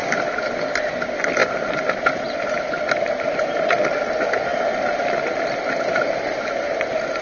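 Steady rolling noise of a bicycle riding over asphalt, with light rattling clicks from the bike and one sharper click about three and a half seconds in.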